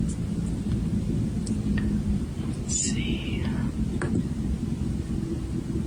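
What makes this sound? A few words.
laptop keyboard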